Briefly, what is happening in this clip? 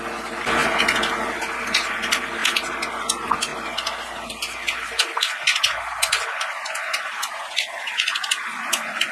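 Diamond-painting drill pen picking up and pressing small resin drills onto the sticky canvas.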